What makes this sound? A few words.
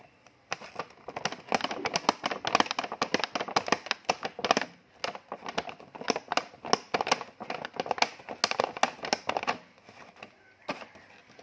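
plastic packaging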